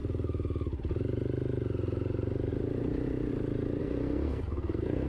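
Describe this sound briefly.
Enduro motorcycle engine running continuously under changing throttle, its pitch rising and falling with several brief revs.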